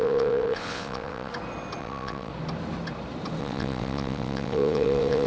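Phone ringback tone through a smartphone's loudspeaker: a steady tone that stops about half a second in, then after a four-second gap starts again near the end, as an outgoing call rings and is not yet picked up. Faint regular clicks and a low traffic rumble underneath.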